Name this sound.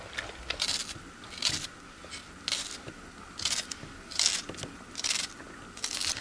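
grater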